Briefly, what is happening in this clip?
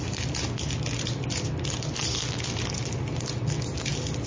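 Plastic wrapper of a Quest protein bar crinkling and crackling in irregular bursts as it is opened by hand.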